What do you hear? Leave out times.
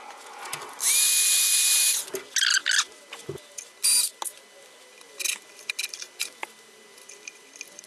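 DeWalt cordless impact driver driving screws into a plywood board.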